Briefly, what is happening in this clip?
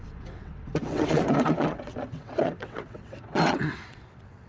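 Hard plastic tool case of a NAVAC flaring tool kit being unlatched and opened.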